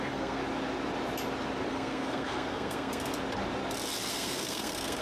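Mechanical clicking from hands-on work on a folding fat-tire electric bike: scattered clicks, a run of rapid ratcheting clicks about three seconds in, a single thump, then a second or so of fast, hissy ticking, over a steady background hum.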